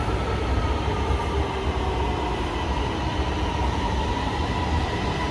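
Orange Line electric metro train running alongside the platform as it slows to a stop: a steady rumble of wheels on rail, with a faint whine from the drive that slowly falls in pitch as the train brakes.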